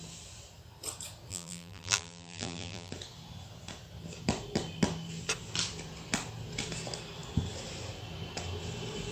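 Hands handling sheets of craft foam and cardboard, making scattered sharp taps, clicks and rustles, with the louder ones falling in the middle of the stretch.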